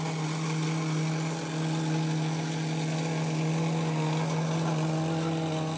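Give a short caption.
Vibrating plate compactor's small petrol engine running as the plate is worked over a sand bed.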